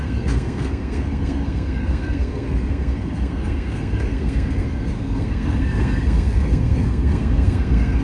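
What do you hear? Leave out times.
Freight train boxcars rolling past: a steady, loud rumble of steel wheels on rail, with repeated clicks as the wheels run over rail joints.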